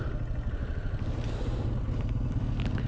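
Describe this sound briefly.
Motorcycle engine running as the bike is ridden along a rough off-road trail.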